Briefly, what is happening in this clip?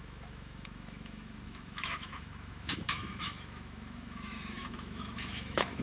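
Steel swords binding and a buckler struck in a sword-and-buckler exchange.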